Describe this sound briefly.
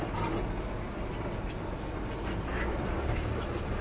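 Vehicle moving slowly over a gravel mine road, heard from inside the cab: a steady rumble of engine and tyres on gravel, with small rattles and ticks throughout.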